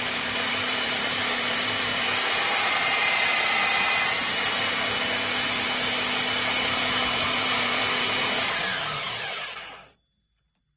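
Einhell TC-BS 8038 800-watt belt sander running with no workpiece on the belt, a steady whine. About eight and a half seconds in it is switched off and the whine falls away as the belt spins down, stopping after about a second and a half.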